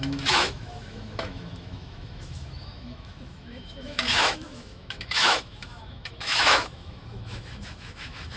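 Hot sand and peanuts being swept and scraped around a large metal kadhai with a scoop while the peanuts roast. There are four loud rasping sweeps, with fainter gritty scraping between them.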